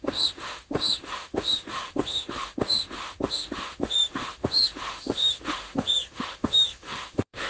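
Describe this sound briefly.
Low rustling of fabric and hose.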